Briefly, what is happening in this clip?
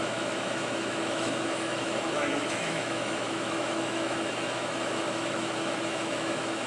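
Steady motor hum in a machine shop.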